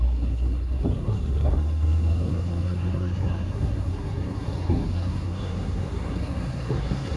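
Komatsu D85EX bulldozer's diesel engine running steadily under load with a deep drone, along with the rumble of its tracks and a few short knocks.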